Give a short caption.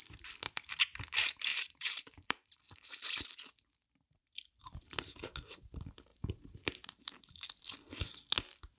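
Close-miked chewing and crunching of soy-sauce marinated raw crab (ganjang-gejang), shell cracking and meat being bitten off in irregular wet crackles.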